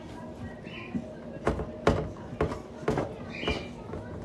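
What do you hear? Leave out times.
A dog nosing and tugging at a knotted towel treat toy on a tile floor, hunting out the treats hidden in the knots: soft rummaging broken by several sharp knocks.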